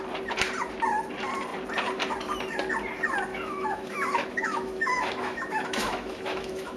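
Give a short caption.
Six-week-old Cavalier King Charles Spaniel puppies giving many short, high, overlapping whines and squeaks, with scattered clicks and scratches.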